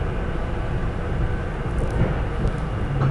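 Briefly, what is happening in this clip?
Inside a SEPTA Regional Rail passenger car: the steady low rumble of the train running, with occasional knocks.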